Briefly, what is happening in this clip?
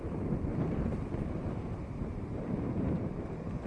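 Strong sea wind buffeting the microphone in uneven gusts, with the surf of the sea beneath it.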